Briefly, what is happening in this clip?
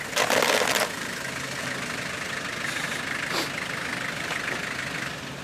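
Off-road 4x4 engines idling, a steady low hum under faint background voices.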